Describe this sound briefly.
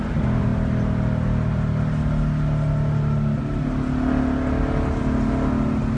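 2016 Ford Mustang GT's 5.0-litre Coyote V8 with a six-speed manual, heard from inside the cabin while driving at highway speed. The engine note rises and falls several times with the throttle, over steady road rumble.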